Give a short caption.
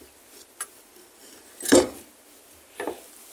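Rubber drive belt being worked by hand onto a washing machine's transmission and motor pulleys: faint rubbing and clicking.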